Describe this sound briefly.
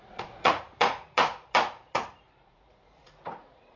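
Hammer driving concrete nails through the back of a plastic meter box into a wall: two runs of about six quick blows.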